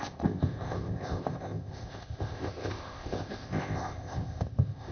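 Disinfecting wipe being pulled out and rubbed over a cardboard box: irregular scuffing and rustling of the wet cloth on the cardboard.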